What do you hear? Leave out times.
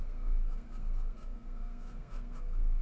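Pencil scratching on sketchpad paper in short, faint strokes while sketching, over a low steady hum.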